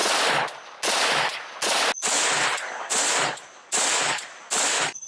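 Arsenal SLR-104 rifle in 5.45×39mm with an SRVV FHMB muzzle brake, fired semi-automatically: about seven sharp shots at a steady pace, roughly one every 0.8 seconds, each followed by a short echoing tail.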